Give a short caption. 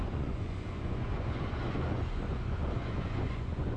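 Wind buffeting the microphone while riding, mixed with city traffic noise.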